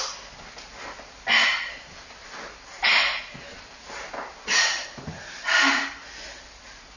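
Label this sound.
breathing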